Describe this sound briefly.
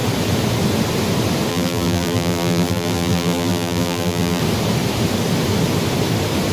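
Steady rush of a small stream's flowing water, an even hiss with no breaks.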